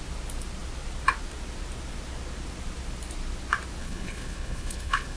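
Three faint computer mouse clicks, a second or more apart, over a low steady hum.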